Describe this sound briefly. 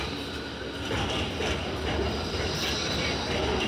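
E2-class tram rolling past and taking a curve, its steel wheels squealing with a faint high steady tone and clicking over the track joints.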